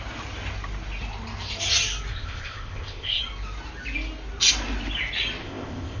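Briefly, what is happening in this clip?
Caged budgerigars chirping and chattering in short, scattered calls, with wing flutters and several sharp clicks.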